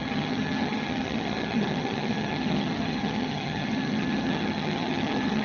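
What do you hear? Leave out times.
Steady industrial hum and hiss of a factory hall, with a few faint steady tones running through it and occasional short knocks.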